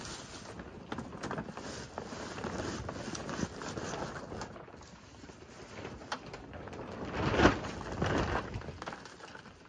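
Dry leaf litter and leaf mold rustling and crunching as a wooden box is pressed down into a tote of leaves and handfuls of leaf mold are crumbled over its mesh top. The loudest crunches come about seven and a half and eight and a half seconds in.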